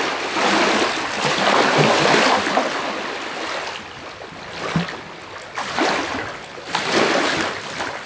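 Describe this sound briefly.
Small lake waves lapping at the shore in irregular washes.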